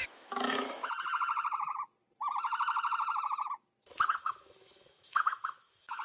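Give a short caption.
A string of different animal calls edited one after another.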